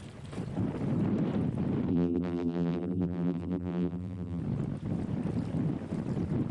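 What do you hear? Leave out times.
Steady wind buffeting the microphone over the rush of river water, with a few brief lulls.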